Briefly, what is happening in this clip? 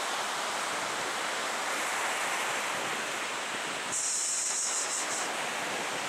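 Steady rush of ocean surf mixed with wind on the microphone, swelling and easing slightly.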